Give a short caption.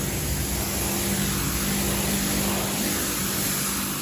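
AVA P80 electric pressure washer running, its motor and pump humming steadily under the hiss of the high-pressure water jet blasting mud off a tyre and wheel.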